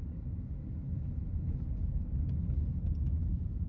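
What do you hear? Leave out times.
Road noise inside a moving car's cabin: a steady low rumble of engine and tyres, with a few faint clicks.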